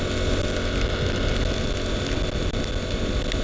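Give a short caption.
Honda NC750X motorcycle's 745 cc parallel-twin engine running at a steady cruising speed under heavy wind rush on the rider's microphone, with scattered sharp ticks of raindrops hitting it.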